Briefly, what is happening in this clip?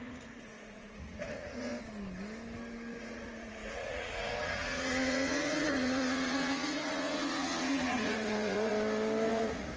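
Rally car engine at full stage speed on a gravel road, the revs climbing and dropping sharply with each gear change and lift, over the hiss of tyres on gravel.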